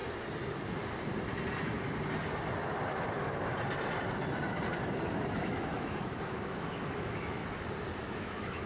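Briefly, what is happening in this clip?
A Class 66 diesel locomotive hauling a container freight train past.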